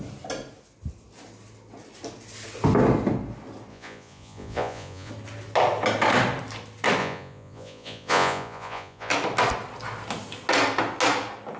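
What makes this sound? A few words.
carrom board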